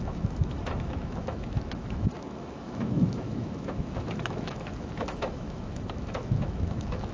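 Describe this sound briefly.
Steady rain.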